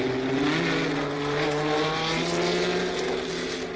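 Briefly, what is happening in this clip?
Open-wheel single-seater race car engines running at high revs, the note climbing and falling as the cars pass and shift gear.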